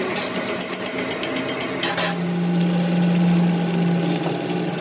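Metalworking machine running: a rapid train of ticks for about two seconds, then a steady low hum with a higher tone above it.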